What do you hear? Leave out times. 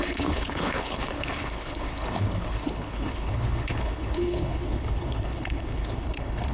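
Water trickling from outdoor taps and dripping off icicles, with many sharp, irregular drips and splashes over a steady trickle.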